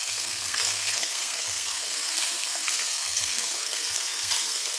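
Pork chop frying in hot oil in an electric skillet: a steady sizzle with a few small crackles of spattering grease.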